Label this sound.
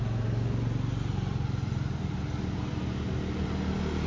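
vehicle engine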